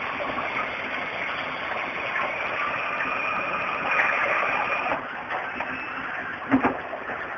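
Self-cleaning toilet seat running its cleaning cycle: a steady motorised whirring and rushing as the seat passes through its cleaning arm. The noise eases about five seconds in, and a short knock comes about six and a half seconds in.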